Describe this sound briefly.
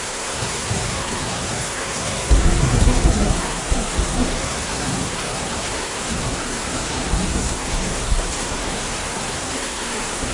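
Steady rain falling.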